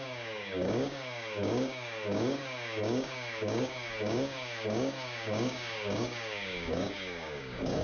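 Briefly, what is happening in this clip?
Suzuki RM65's 65 cc two-stroke single-cylinder engine running and being revved again and again, each blip of the throttle rising and falling in pitch.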